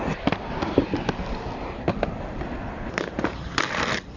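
Small skate wheels rolling over concrete, a steady rumbling hiss broken by irregular sharp clacks and knocks, busiest near the end.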